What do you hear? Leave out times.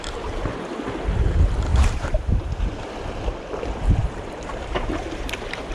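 Gusty wind rumbling on the microphone over the steady wash of the sea against rocks, with a few light clicks and rustles from handling the fishing rod and spinning reel.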